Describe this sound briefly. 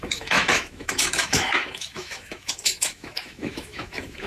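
Close-up eating sounds: noodles being slurped in repeated short noisy pulls, among many small clicks and smacks of chewing and chopsticks on a bowl.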